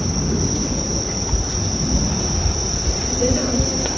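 A steady, high-pitched chorus of crickets singing, over faint low rustling.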